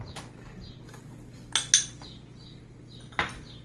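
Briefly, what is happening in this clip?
Metal spoon clinking and scraping against a small glass bowl while marinade is spooned out. There are a few separate clinks.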